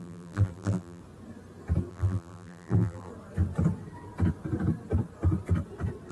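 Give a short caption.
Typing on a computer keyboard.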